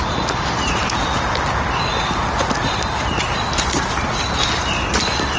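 Birds singing in woodland: short high chirps, roughly once a second, with scattered sharp clicks.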